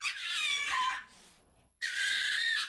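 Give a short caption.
Dogs barking and yelping.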